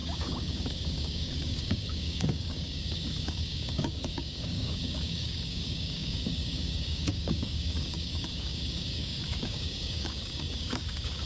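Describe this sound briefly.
A crab net hauled up by its rope and handled over a kayak, with scattered knocks, clicks and water drips as it comes aboard. A steady high-pitched hiss and a low hum run underneath.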